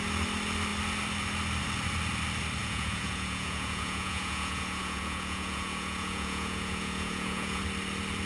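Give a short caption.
Aprilia Tuono's 60-degree V-twin running steadily at road speed, with rushing wind.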